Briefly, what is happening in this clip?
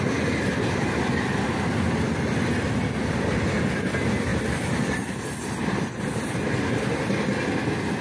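Freight train of railway tank cars rolling past on the next track, wheels clicking over the rail joints.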